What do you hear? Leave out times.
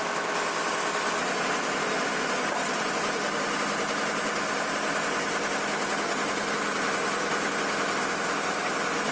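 Engine of a horizontal directional drilling rig running steadily.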